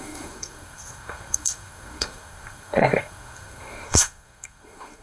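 Small plastic clicks and handling noises of an insulated spade terminal being worked into the slot of a T-tap insulation displacement connector, with one sharp, loud click a little over three and a half seconds in.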